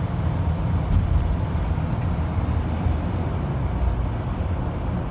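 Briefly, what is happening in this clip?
Inside a moving marshrutka minibus: a steady low rumble of engine and tyre noise.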